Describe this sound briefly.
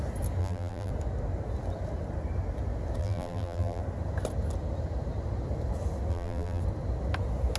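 Onewheel electric board riding on pavement: a steady low rumble from the tyre and hub motor.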